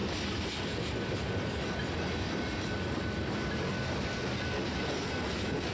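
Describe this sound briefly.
Freight cars of a mixed manifest train (tank cars and covered hoppers) rolling past close by, with the steady noise of steel wheels on the rails.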